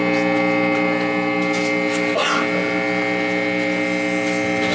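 A steady electric drone of several held tones from the band's amplified gear on stage, swelling up at the start and holding unchanged. A brief sharp knock cuts through about two and a half seconds in.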